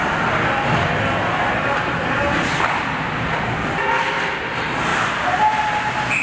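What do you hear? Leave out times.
Ice hockey rink ambience: a steady wash of spectator chatter and skating noise.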